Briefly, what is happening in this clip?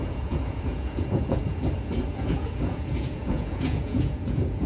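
Merseyrail electric passenger train heard from inside the carriage, rolling with a steady low rumble.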